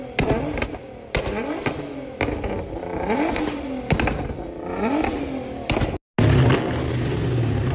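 Nissan GT-R's twin-turbo V6 revved hard about once a second, each rise in revs ending in sharp exhaust pops and bangs from a tune that shoots flames. After a sudden cut near the end, a Chevrolet Camaro's engine runs with a steady deep rumble.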